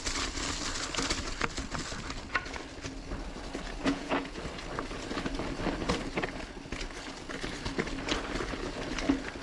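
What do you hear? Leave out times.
Mountain bike riding a technical trail strewn with fallen leaves: tyres rustling and crunching through the leaves, with frequent knocks and rattles from the bike over rough ground.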